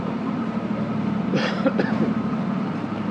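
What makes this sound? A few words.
ferry engine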